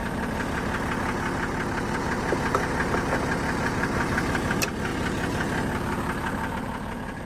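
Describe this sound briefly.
Mercedes-Benz Unimog 416's six-cylinder diesel engine idling steadily.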